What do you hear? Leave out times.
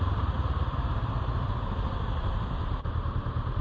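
Motorcycle engine running at a steady, even speed, with no revving.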